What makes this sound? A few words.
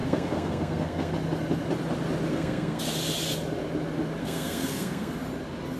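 passenger train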